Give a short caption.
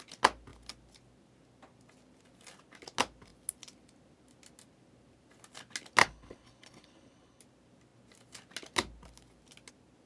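Trading cards being handled and set down one at a time onto a stack.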